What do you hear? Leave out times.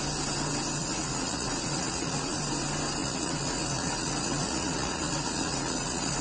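An oxy-fuel torch flame runs with a steady, loud hiss and a low hum while it heats the seam of a copper lamp shade.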